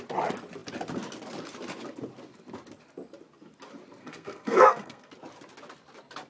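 Two dogs, a German Shorthaired Pointer and a smaller long-haired dog, play-fighting: growling and scuffling with claws clicking on wooden decking, and one short, loud bark a little past the middle.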